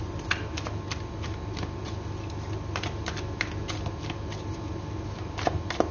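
A deck of tarot cards being shuffled by hand: irregular soft clicks and flicks of the cards, over a steady low hum.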